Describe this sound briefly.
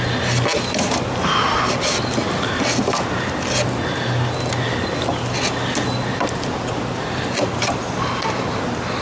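Casström No. 10 Swedish Forest knife cutting into a thin living branch: irregular sharp clicks and snaps as the blade bites the wood.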